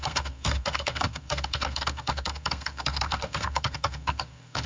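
Computer keyboard typing: a rapid, irregular run of key clicks, pausing briefly about four and a half seconds in.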